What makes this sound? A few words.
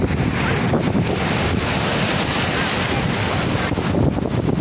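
wind and surf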